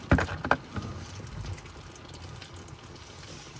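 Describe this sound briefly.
Cordless impact driver with an 8 mm socket hammering in short bursts as it loosens transmission pan bolts.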